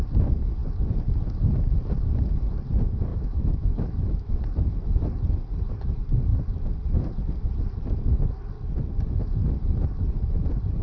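Wind buffeting the microphone of a Fly6 rear-light camera on a moving road bicycle: a continuous low rumble that flutters unevenly, with no clear tones.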